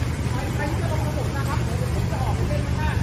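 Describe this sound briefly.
A truck engine runs steadily under a few voices.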